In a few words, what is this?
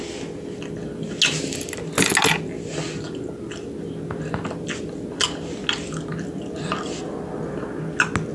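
clicks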